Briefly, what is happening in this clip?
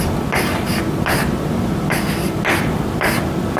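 Chalk writing on a blackboard: a run of short, sharp taps and clicks at irregular intervals, sometimes two or three in quick succession, as each symbol is struck and drawn.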